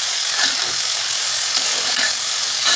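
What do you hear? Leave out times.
Potato cubes deep-frying in hot oil in a stainless steel pot. The oil sizzles steadily, with scattered sharp clicks and pops. The potatoes are browned and nearly done.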